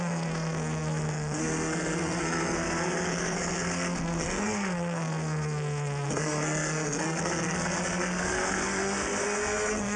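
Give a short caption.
Onboard sound of a Formula F race car's 1600 cc four-cylinder engine at racing revs, its pitch falling as the driver slows for corners and climbing again as the car accelerates away.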